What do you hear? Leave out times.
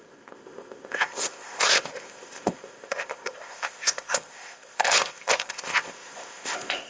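Handling of a Pedersoli Droptine lever-action rifle as it is readied to shoot: scattered sharp metallic clicks and scrapes.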